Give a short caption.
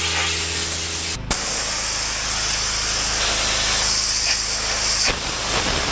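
Pressure washer lance jetting high-pressure water onto sandstone paving: a steady hiss of spray with a steady low hum of the machine underneath.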